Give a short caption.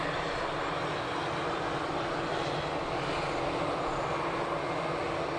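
Aircraft engines running steadily: a continuous loud drone with a low steady hum.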